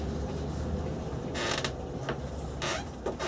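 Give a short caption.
A cloth rag rubbing wood balm into a yew picture frame: a steady rubbing.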